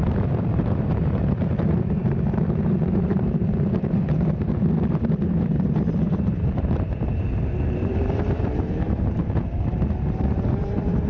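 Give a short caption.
Honda CB1300's inline-four engine running at highway speed, heard from on the bike with wind rushing over the microphone.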